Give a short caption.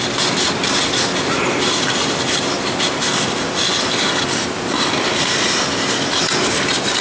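Paper being folded and creased by hand: irregular crisp crackles, rustles and scrapes as fingers press and run along the folds of a printed copy-paper dollar bill.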